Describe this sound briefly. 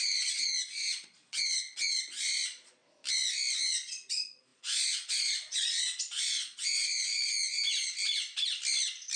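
Sun conures screeching loudly and repeatedly, harsh high calls following one another closely.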